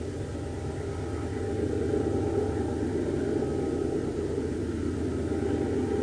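Diesel-electric locomotives of two loaded coal trains working hard up a grade side by side, heard from a distance as a steady, low engine rumble. It grows a little louder about one and a half seconds in.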